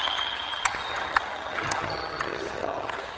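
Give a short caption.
Table tennis balls clicking sharply off bats and tables in quick, irregular rallies on several tables at once, with a murmur of voices underneath.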